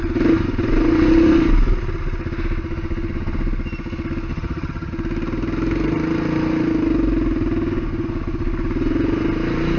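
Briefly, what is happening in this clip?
Off-road vehicle engine running steadily under the rider as it travels along a rough trail.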